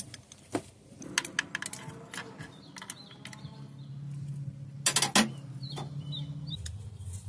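Hand tools and loose bolts clicking and clinking against metal while fuel-rail fasteners are taken off, with a couple of sharper clicks a little past the middle. A low steady hum joins about halfway through.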